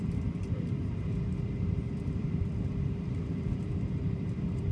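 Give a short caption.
Cabin noise inside a Boeing 737-800 in flight, heard from a seat over the wing: a steady roar of airflow and the CFM56 turbofan engines.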